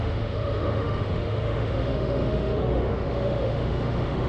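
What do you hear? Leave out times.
Linhai 500 Promax ATV's single-cylinder engine running steadily under way, its pitch shifting a little as the throttle changes, with a steady rush of noise over it.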